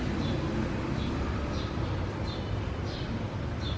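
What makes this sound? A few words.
bird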